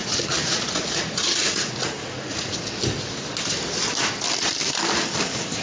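Corrugated cardboard shipping box being slit with a knife and torn open by hand: irregular scraping, crackling and ripping of the cardboard.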